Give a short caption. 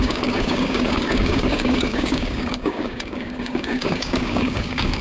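Mountain bike descending rough, rocky ground, its frame and parts rattling and clattering over a constant rush of tyre noise. A steady hum runs underneath.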